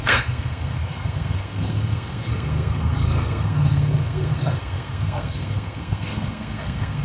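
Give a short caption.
Front door swinging shut: a brief squeaking sweep.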